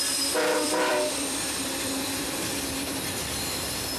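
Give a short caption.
Freight train's empty gondola cars rolling past close by: a steady heavy rumble of wheels on rail, with thin high-pitched wheel squeal coming and going.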